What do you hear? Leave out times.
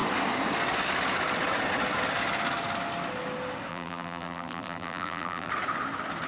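Passenger train coaches rolling past at close range: a loud, steady rumble of steel wheels on the rails. After about two thirds it eases off, with a few sharp clicks.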